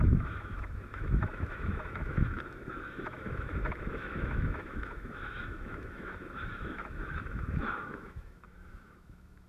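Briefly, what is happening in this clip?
Steady scraping of a rescue dummy dragged over asphalt, with irregular low thumps of wind and movement on a body-worn microphone.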